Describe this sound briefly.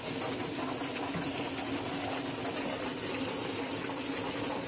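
Electric drum-type chicken plucker running, its spinning rubber-fingered plate plucking a bird: a loud, steady mechanical rattle over a constant hum.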